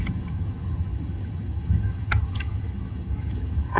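Metal nail clipper cutting through a plastic artificial nail tip: one sharp click about two seconds in, with a couple of smaller ticks after it. Near the end comes a duller knock as the clipper is set down on a paper towel.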